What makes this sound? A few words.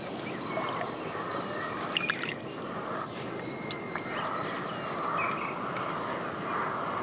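birds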